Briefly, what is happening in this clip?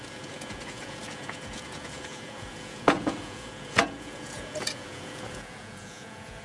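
Stainless steel cookware clinking as food is tipped from a pot into a steel bowl.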